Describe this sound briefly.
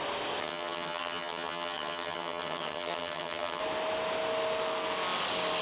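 Blade 400 electric RC helicopter flying overhead: a steady whine from its motor and rotors over a hiss.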